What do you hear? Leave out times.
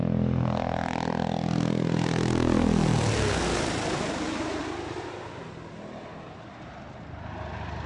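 Boeing-Sikorsky RAH-66 Comanche helicopter in flight, its rotor and twin turboshaft engines making a steady drone.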